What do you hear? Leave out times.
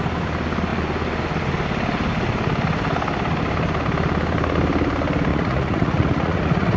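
Sikorsky UH-60 Black Hawk military helicopters flying a low display pass, their rotors and twin turboshaft engines running steadily.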